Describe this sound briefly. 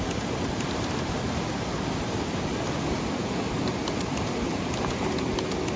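Whitewater rapids of a waterfall rushing over rock.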